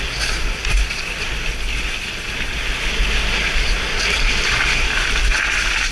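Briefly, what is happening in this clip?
Wind buffeting the microphone of a mountain bike riding fast down a dirt trail, with tyres rolling over the dirt and scattered rattles and knocks from the bike.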